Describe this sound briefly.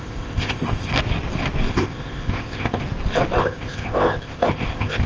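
Fillet knife skinning a rockfish fillet on a plastic cutting board, the blade scraping along the board in a series of short strokes as it is worked between skin and flesh.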